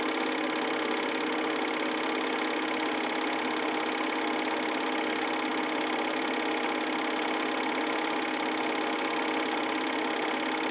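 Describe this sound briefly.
Film projector running steadily: its motor and mechanism give an even mechanical whir with a constant hum.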